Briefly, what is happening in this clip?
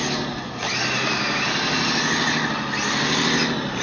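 Kyosho Blizzard SR radio-controlled snowcat driving on its tracks through snow, its electric motor and gears whining, the whine rising and falling several times with the throttle.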